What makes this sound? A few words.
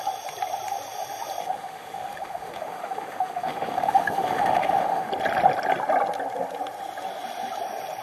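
scuba bubbles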